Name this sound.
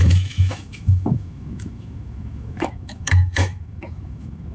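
sewing machine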